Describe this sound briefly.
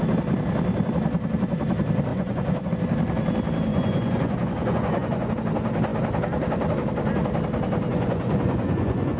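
Bell UH-1 'Huey' helicopter running, heard from inside the open cabin: the fast, rhythmic beat of the main rotor blades over a steady turbine whine.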